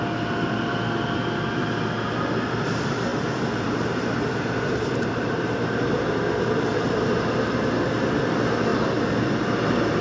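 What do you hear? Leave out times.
Metro train pulling away from a station and picking up speed in a tunnel. The traction motors whine in tones that rise in pitch as the train accelerates, over a running rumble that grows steadily louder.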